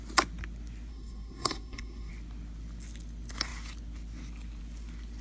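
Fluffy green slime being squeezed and pressed by fingers in its tub, giving three sharp pops of trapped air with a few fainter crackles between, over a low steady hum.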